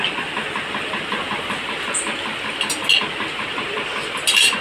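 A steady mechanical hum with a fast, even pulse, and two short sharp clinks, about three seconds in and near the end, the second the louder, from cutlery and plates as people eat.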